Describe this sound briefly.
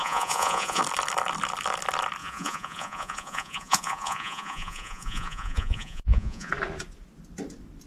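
Water poured from a kettle into a cloth pour-over coffee filter, running through into a steel mug.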